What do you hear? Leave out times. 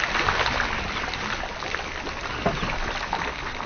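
Water pouring and dripping as an African elephant drinks in a shallow waterhole, the water falling from its mouth and trunk into the pool.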